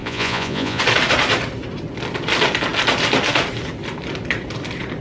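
Plastic bag crinkling as it is handled and pulled open, in two bouts of rustling: one about half a second in and a longer one around two and a half seconds in.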